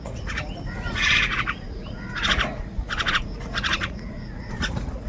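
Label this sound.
crow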